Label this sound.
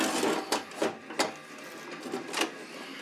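cordless drill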